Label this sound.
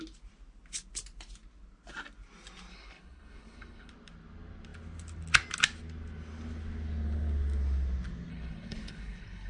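hand tools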